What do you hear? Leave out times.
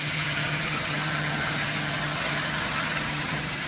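Tractor engine running at a steady speed, with a constant low hum and a hiss over it.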